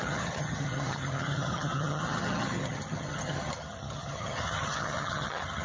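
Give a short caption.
Suzuki Vitara's engine revving up and down again and again as it is driven off-road through mud, with stretches of hissy noise in between.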